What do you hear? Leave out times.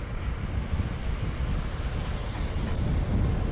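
Wind rumbling on the microphone of a 110cc motorcycle riding at highway speed, over the engine and road noise.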